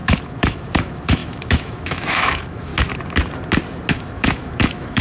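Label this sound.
flower pot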